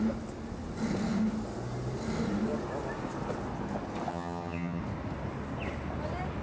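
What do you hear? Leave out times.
Busy street ambience: steady traffic noise with indistinct voices of people nearby.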